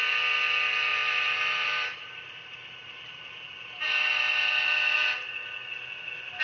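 Model diesel locomotive's QSI sound-decoder horn played through its small on-board speaker: two long blasts and a short one near the end, the chord cutting on and off cleanly, over a steady fainter hum.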